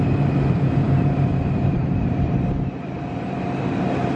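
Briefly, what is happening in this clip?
Shiploader conveyor and cascade loading chute running while bulk Neobor borate is loaded into a ship's hold: a constant industrial rumble with several steady hum tones.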